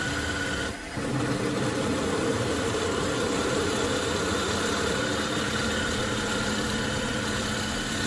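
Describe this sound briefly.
Small benchtop metal lathe running, turning a square wooden block while a tool bit cuts a round recess into its face.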